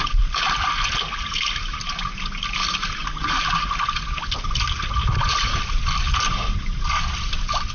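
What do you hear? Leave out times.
Sea water lapping and splashing irregularly against the hull of a drifting outrigger boat, with a steady high tone running under it.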